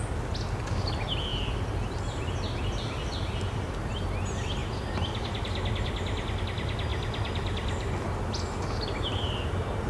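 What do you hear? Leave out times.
Distant approaching CSX freight train: a steady low rumble.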